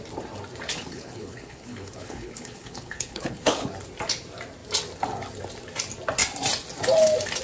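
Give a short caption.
Food frying in a pan on a gas stove: a steady sizzle with crackles, and clinks of a plate and a metal spoon as food is served from the pan.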